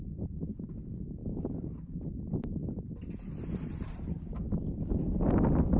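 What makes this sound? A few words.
wind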